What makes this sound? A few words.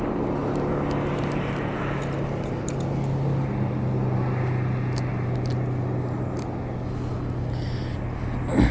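motorboat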